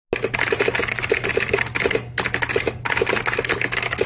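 Fast typing on a computer keyboard: a dense, irregular run of key clicks that starts a moment in, over a faint low hum.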